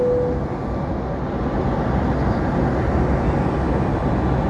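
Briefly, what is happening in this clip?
Steady airliner cabin noise during the climb after takeoff: the even rush of the jet engines and airflow.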